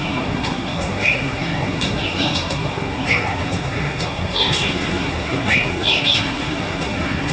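Rainbow lorikeets giving short, sharp chirps that rise in pitch, about one a second, with a quick run of three louder chirps about five and a half seconds in.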